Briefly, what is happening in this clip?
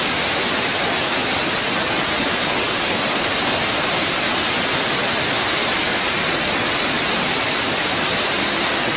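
F/A-18 Super Hornet's twin jet engines running.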